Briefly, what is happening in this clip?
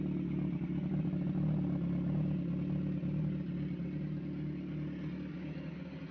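Kawasaki Ninja 1000SX inline-four running steadily at idle, exhausting through an SC Project screen-type slip-on muffler with a rumbling exhaust note.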